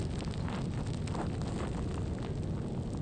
Horní Jiřetín, Czechia - avalanche
sesouvajici se kaminky na hrane lomu
17 October 2018